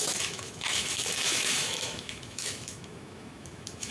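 Small clear plastic bags of diamond-painting drills crinkling as they are handled. The crackles are most frequent about a second in and fewer later.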